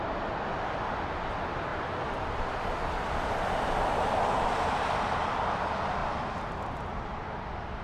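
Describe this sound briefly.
Airbus A350-941's two Rolls-Royce Trent XWB turbofan engines running at taxi power.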